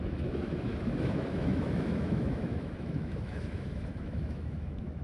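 Wind buffeting the microphone over the wash of sea waves against a concrete tetrapod breakwater, swelling a little about one and a half seconds in.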